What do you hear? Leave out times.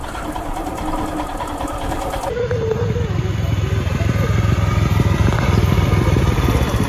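Motorcycle engine running on the move, heard from the bike.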